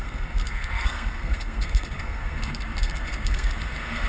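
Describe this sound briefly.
Wind buffeting the microphone of a bicycle-mounted camera at speed: a steady deep rumble, with road and tyre noise over it and a few brief knocks.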